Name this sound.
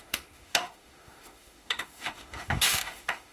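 ratchet wrench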